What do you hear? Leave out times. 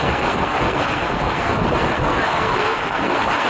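Wind buffeting the microphone over the splash and rush of water along a sailboat's hull under way.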